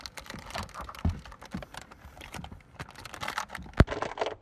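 Crinkling and crackling of a plastic cereal-bar wrapper being torn open with the teeth and handled, a rapid irregular crackle, with one sharp click about four seconds in.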